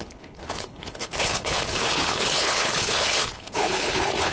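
Rustling and crinkling handling noise close to the microphone, in irregular bursts that are loudest for about two seconds in the middle.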